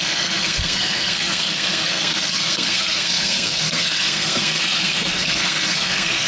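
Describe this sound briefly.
Raw chicken drumsticks sizzling steadily in hot oil with garlic and onion as they brown in a pan, with a few sharp clicks and scrapes from a spatula turning them against the pan.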